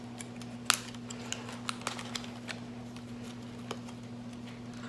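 Scattered small clicks and taps, the sharpest about a second in, from handling eyeshadow packaging, over a steady low hum.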